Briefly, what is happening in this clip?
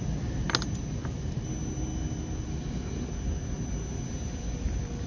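Steady low outdoor background rumble.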